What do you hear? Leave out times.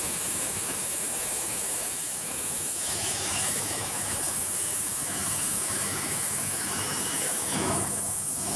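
Plasma arc of a CNC plasma cutting table's torch cutting through metal plate: a loud, steady hiss.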